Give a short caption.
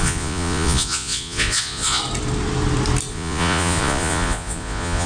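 Eggs being cracked on a stainless steel mixing bowl and dropped in one after another.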